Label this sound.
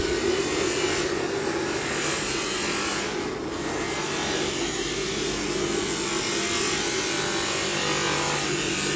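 electric motor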